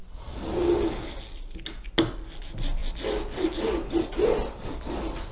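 Small rubber roller rolled back and forth over the resin drills of a diamond painting, a rasping rub in repeated strokes as it presses the drills down into the canvas. One sharp click about one and a half seconds in.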